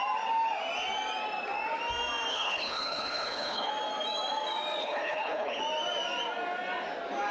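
Audience crowd cheering and shouting, many voices overlapping with high held calls.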